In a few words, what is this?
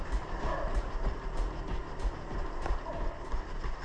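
footsteps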